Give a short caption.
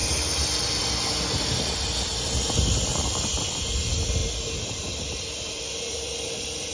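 Electric motors and gearing of a radio-controlled Tamiya Clodbuster monster truck whining steadily as it plows through deep snow.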